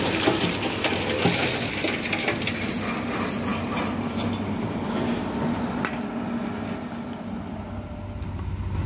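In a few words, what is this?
truck engine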